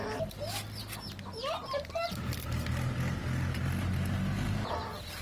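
Chickens clucking in short bursts over a steady low engine hum that swells in the middle and fades near the end.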